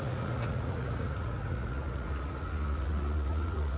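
Engine of a Ford stretch SUV limousine idling at the curb, a steady low hum that shifts to a lower note about two-thirds of the way through.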